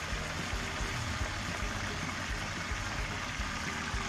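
Okra sizzling steadily as it fries in oil in a pan.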